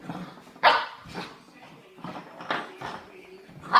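Irish Setter puppy barking in short yaps while playing with an antler bone, a few separate yaps, the loudest about a second in and another near the end.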